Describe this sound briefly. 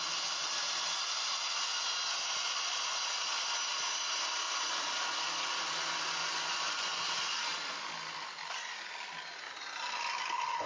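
Handheld electric circular saw running and cutting through 9 mm plywood in one long, steady cut.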